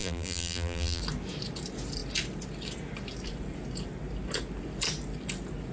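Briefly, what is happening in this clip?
Braised pork being torn apart by gloved hands: wet, sticky squelches with a scatter of sharp little clicks and snaps.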